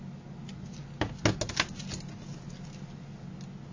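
Craft tools being handled on a tabletop: a quick cluster of sharp clicks and light knocks a little over a second in, as a roll of double-sided tape and a snap-off craft knife are picked up and set down. A steady low hum runs underneath.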